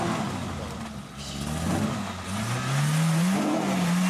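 Small off-road 4x4's engine revving under load as its wheels spin in loose sand on a steep mound: the revs sag about a second in, then climb again and are held high, wavering slightly.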